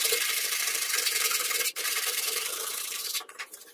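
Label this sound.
spray can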